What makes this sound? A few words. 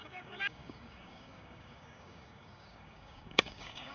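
cricket bat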